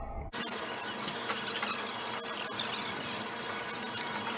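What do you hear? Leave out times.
Supermarket ambience.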